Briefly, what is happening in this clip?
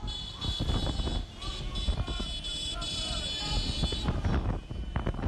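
Car horns sounding in long held blasts, some overlapping, over shouting voices, car and motorcycle engines, and wind rushing on the microphone of a moving vehicle.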